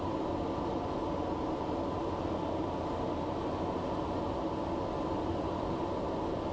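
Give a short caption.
Steady cockpit drone of a NASA ER-2 high-altitude jet in cruise: engine and airflow noise with a few steady hums.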